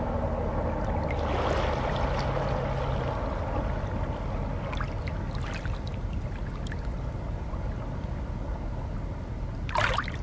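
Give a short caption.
Steady low droning hum made of several held tones under a soft hiss.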